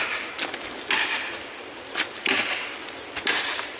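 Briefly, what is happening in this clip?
Machete blows chopping into wood.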